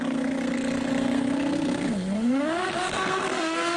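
Volvo 242 drag car's engine held at high revs during a burnout, with the rear tyres spinning and smoking. About two seconds in the revs dip sharply, then climb again and hold higher.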